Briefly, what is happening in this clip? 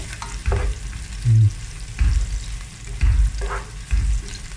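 Sliced onion and garlic sizzling in hot oil in a nonstick pot as they are sautéed, with a wooden spatula stirring and scraping across the pan bottom in repeated strokes.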